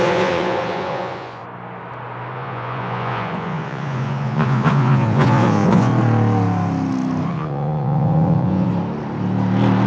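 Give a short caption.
Ligier JS P320 LMP3 car's Nissan VK56 5.6-litre V8 passing at speed. The first pass drops in pitch and fades.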